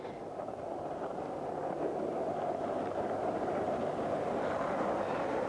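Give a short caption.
Skateboard wheels rolling over asphalt, making a steady rumbling noise.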